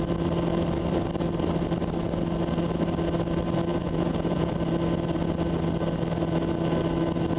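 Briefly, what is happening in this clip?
Honda CB400 Super Bol d'Or's inline-four engine running steadily under way.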